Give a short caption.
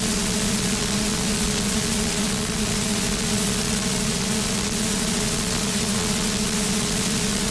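Steady electrical mains hum, several unchanging tones over a faint even hiss, with no other sound standing out.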